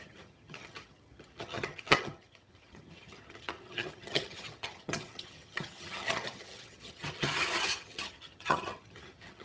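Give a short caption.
Paper and cardboard gift packaging being cut with scissors and torn open by hand, rustling and crinkling in irregular bursts.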